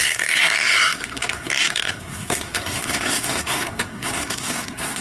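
Thin plastic trim panel being pried with a plastic trim tool and peeled off its double-sided tape: a tearing, scraping noise for about the first second, a shorter one soon after, and a sharp click about two and a half seconds in, then fainter rubbing.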